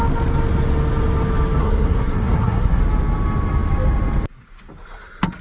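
Helicopter cabin noise: a loud steady rumble from the rotor and engine with a faint steady whine. It drops suddenly to a much quieter hum about four seconds in, with a single sharp click a second later.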